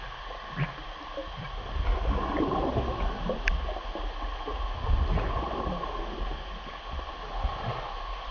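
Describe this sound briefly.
Humpback whale calling.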